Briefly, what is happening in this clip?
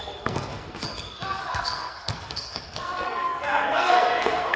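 Basketball bouncing on a gym floor during a game, with players and spectators calling out almost throughout, echoing in the hall.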